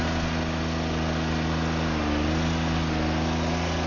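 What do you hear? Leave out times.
John Deere 755 compact tractor's three-cylinder diesel running steadily at working speed, with a few brief dips in pitch as the engine takes load.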